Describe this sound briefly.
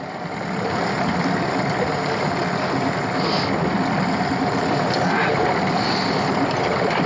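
Outboard motor running steadily at low trolling speed, mixed with wind and water noise.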